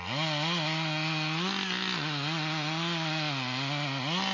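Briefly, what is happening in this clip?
Unlimited-class racing chainsaws cutting through a timber at full throttle. The engine pitch repeatedly sags as the chain loads up in the wood and climbs again as each cut clears.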